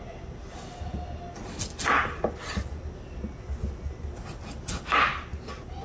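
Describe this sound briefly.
Kitchen knife cutting peeled raw potatoes in half on a bamboo cutting board.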